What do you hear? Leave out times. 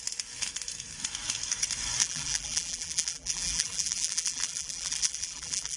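Stick (shielded metal arc) welding on a steel pipe joint.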